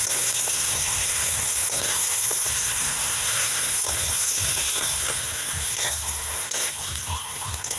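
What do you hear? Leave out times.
Cut-up chicken, feet included, sizzling in a hot wok over a wood fire.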